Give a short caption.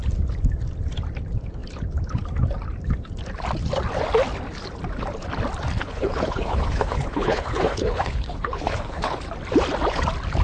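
Kayak paddle strokes splashing and dripping in seawater, irregular and ongoing, over a steady low rumble.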